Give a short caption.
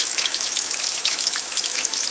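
Chapli kababs shallow-frying in hot oil in a metal pan, a steady, dense crackling sizzle.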